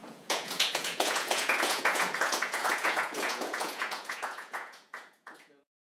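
Audience applauding, starting under half a second in, then thinning out and fading near the end before cutting off.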